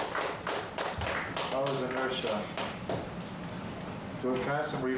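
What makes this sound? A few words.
applause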